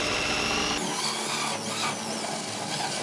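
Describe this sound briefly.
Electric drill with a small hole saw cutting into a refrigerator's top panel. The motor whine starts sharply and holds steady.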